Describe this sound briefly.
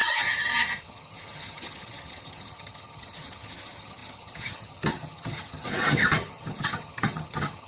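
Metal fork and spatula scraping and clattering against a hot metal pan while a thin pancake is lifted and folded, in a series of short sharp strokes.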